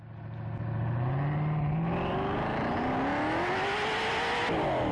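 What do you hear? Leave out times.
Hennessey Venom GT's twin-turbo V8 accelerating hard.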